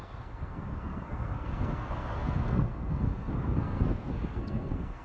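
Wind buffeting the microphone over a steady low rumble, with no clear pitched engine note.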